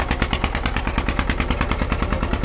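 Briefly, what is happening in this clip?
Vintage tractor engine running with a fast, even chug.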